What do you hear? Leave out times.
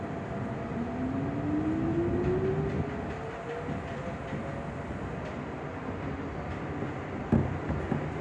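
Seoul Subway Line 2 train pulling away from a station, heard from inside the car.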